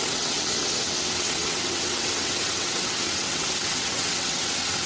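Steady, even hiss of kitchen background noise with a faint low hum.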